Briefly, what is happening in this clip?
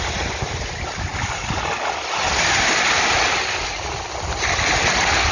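Small waves breaking and washing up a shelly sand beach.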